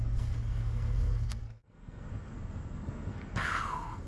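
Loud, steady low rumble of wind and clothing rubbing on a chest-mounted action camera's microphone. It cuts off abruptly about two seconds in, leaving a quieter outdoor background with a short falling tone near the end.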